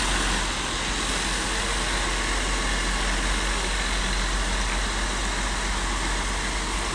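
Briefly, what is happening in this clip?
Heavy-haul truck and multi-axle low-loader trailer passing close by: a steady mix of diesel engine running and tyre noise on the road.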